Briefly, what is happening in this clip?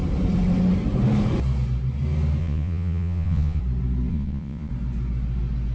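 Whipple-supercharged Shelby GT350R's 5.2-litre flat-plane-crank V8, heard from inside the cabin, running loud at low speed.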